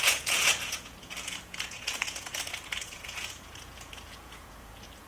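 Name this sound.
plastic wrapper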